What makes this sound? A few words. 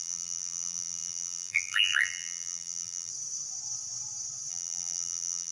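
bulbul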